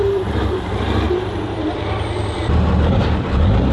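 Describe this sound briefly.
Heavy off-road trial truck's diesel engine running and revving, its pitch climbing and dropping.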